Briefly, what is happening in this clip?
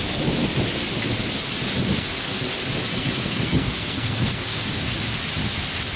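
Heavy downpour of rain hissing steadily.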